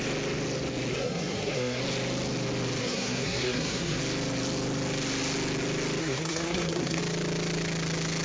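Modified-class pulling tractor's engine running flat out under load while dragging the weight sled, a loud, steady drone that steps up slightly in pitch about six and a half seconds in.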